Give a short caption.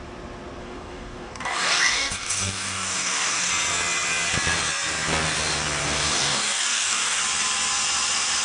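A steady fan hum.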